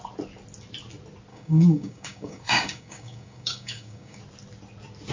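Eating sounds of braised pork hock and rice being eaten by hand: scattered soft wet smacks and chewing clicks, a brief closed-mouth "mm" about one and a half seconds in, and one sharp click just before two and a half seconds in.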